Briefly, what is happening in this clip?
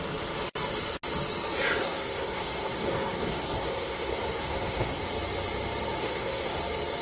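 LNER K4 2-6-0 steam locomotive No 61994 'The Great Marquess' coasting slowly into a platform and drawing to a stand. A steady hiss of steam grows louder as it comes near.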